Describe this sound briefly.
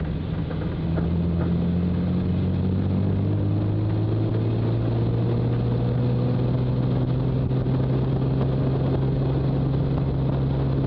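Nissan RB25DE naturally aspirated 2.5-litre straight-six in an R32 Skyline running at low revs.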